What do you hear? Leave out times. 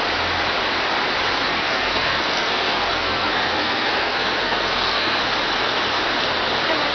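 Steady, even rushing noise of packaging machinery and conveyors running on a candy factory floor, with a low hum underneath.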